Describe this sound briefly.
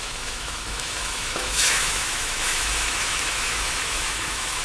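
Spinach and pepper stew (efo riro) sizzling in an enamelled braiser while a wooden spatula stirs it.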